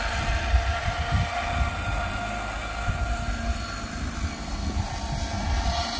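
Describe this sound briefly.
Align T-Rex 600 radio-controlled helicopter, in an MD500 Defender scale body, flying continuously: a steady rotor whir and drive whine whose pitch rises and falls as it manoeuvres.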